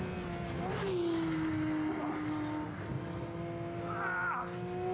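Porsche 911 GT3 flat-six at high revs under hard acceleration, heard from inside the cabin on a track lap. About a second in the revs drop sharply at a gear change and then climb steadily. A short tyre squeal comes near the end.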